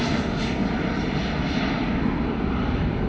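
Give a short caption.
Twin CFM56-7B turbofans of a Boeing 737-700 at takeoff thrust as the airliner climbs away: a loud, steady jet rumble that slowly fades, its hiss dropping off first.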